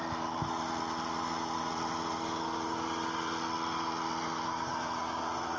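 Steady running hum of a motor or engine, constant in pitch and level throughout.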